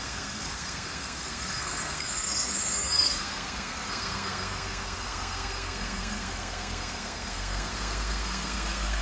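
A school bus engine running low and steady as the bus pulls up, its rumble growing louder over the last few seconds.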